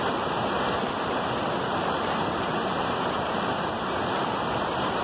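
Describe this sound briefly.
Whitewater rushing over and around boulders in a rocky river cascade, a steady, unbroken rush of water.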